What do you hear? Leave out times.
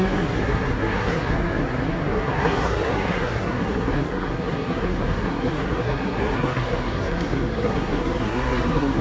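Car engine and road noise heard from inside the cabin while driving, a steady low hum with a few swells of rushing noise that rise and fade.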